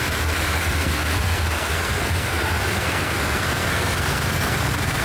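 Heavy rain pouring down steadily, with traffic going by on the wet road and a steady low rumble underneath.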